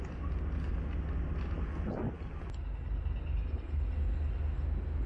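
Wind buffeting the microphone on the open deck of a ferry under way, over a steady low rumble from the ship.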